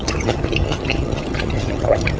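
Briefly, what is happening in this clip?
Close-up eating sounds of shrimp in chili sauce being bitten and chewed, with many small crunches and clicks throughout.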